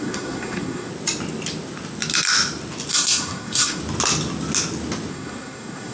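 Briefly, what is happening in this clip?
Snow crab leg shell being cracked and snapped apart by hand: a run of short, sharp crackles.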